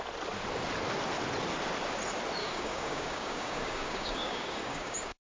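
Steady rushing noise like wind, with a few faint, short, high chirps. It cuts off abruptly near the end.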